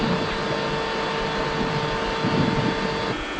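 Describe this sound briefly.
Steady whooshing hum of a TGV Atlantique trainset standing at the platform, its equipment and ventilation fans running.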